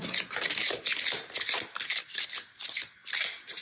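Tarot cards being shuffled and handled by hand: a quick, irregular run of faint paper flicks and rustles.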